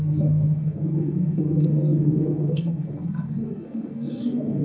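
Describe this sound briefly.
Small birds chirping in short, quick bursts over a louder low, steady hum that drops out briefly a few times.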